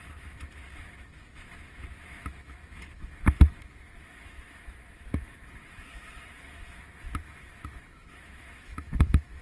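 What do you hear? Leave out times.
Skis sliding over packed and rutted snow, a steady hiss with wind rumble on the microphone. Several sharp thumps break through.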